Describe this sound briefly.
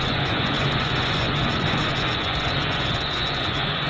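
Gptoys Aviax F2C quadcopter's motors and propellers running with a steady, unchanging buzz, heard through the drone's own onboard camera microphone, with a dense rushing hiss over it.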